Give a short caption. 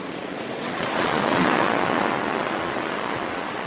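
Small ocean waves breaking and washing up a sandy beach.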